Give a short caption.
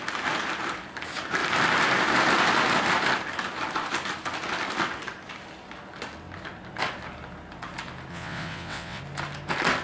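Crinkling and rustling of a foil cracker sleeve and a plastic bag as crackers are unwrapped and put into the bag, with small clicks throughout. It ends with a few sharp knocks as the bag is pressed and slapped on the countertop.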